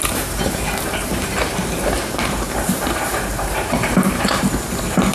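Close-up eating sounds: soft chewing and small wet mouth clicks while breaded fried chicken wings are torn apart by hand, with a few sharper clicks near the end.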